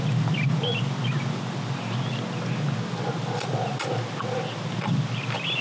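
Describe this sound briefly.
Eating sounds: wet mouth clicks and lip smacks as grilled fish is eaten off the fingers.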